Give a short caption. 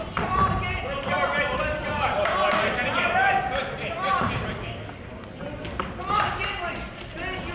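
Several voices shouting and calling out around a boxing ring, over scattered sharp thuds from the boxers: gloves landing and feet on the ring canvas.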